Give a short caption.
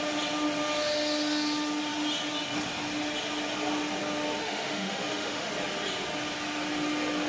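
Laser cutting machine running: a steady whirring drone with a constant low hum, the sound of its fans and blower at work.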